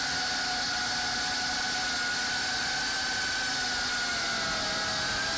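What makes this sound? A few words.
drone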